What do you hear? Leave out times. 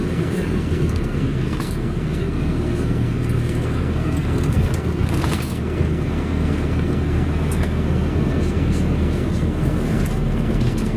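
Steady low rumble of a car's engine and tyres heard from inside the cabin while driving slowly, with a few brief faint clicks or rattles.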